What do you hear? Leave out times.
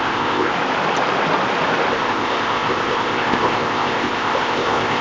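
Shallow rocky creek running over stones, a steady rush of water.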